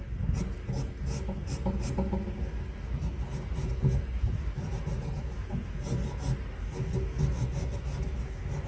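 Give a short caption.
Faber-Castell pastel pencil scratching across Strathmore charcoal paper in many short hatching strokes.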